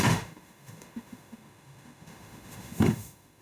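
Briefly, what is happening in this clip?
A heavy cardboard gift box being worked out of a cardboard shipping carton and handled: scraping and rustling of cardboard with several thumps.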